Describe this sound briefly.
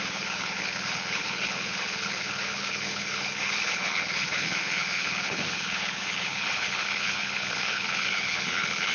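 Jurgens XT 140 Dewhot 6-litre geyser running with water flowing through its hoses, a steady low hum throughout.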